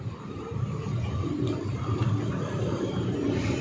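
Street traffic passing close: car engines and a motor scooter running by, the rumble growing louder about a second in and then holding steady.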